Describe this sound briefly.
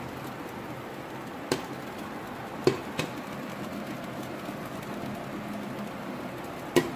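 Popcorn kernels popping in a covered pan on high flame.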